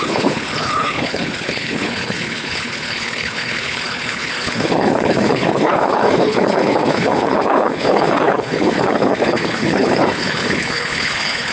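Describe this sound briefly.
JCB Skidster skid-steer loader's diesel engine running.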